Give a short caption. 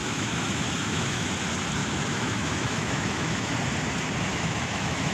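Muddy floodwater rushing over a flooded stream crossing, with a few sharp ticks.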